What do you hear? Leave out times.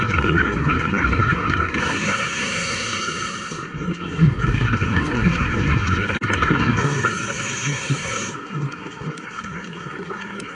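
Scuba diver breathing through a regulator underwater.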